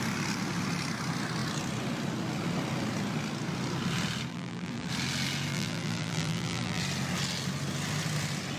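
Heavy engines of tracked armoured fighting vehicles running as they drive through mud: a loud, steady mechanical noise with a low drone.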